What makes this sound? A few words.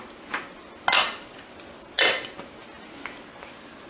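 ceramic cup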